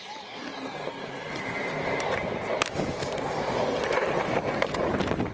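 Skateboard wheels rolling on concrete, fading in and growing louder, with a few sharp clacks of the board.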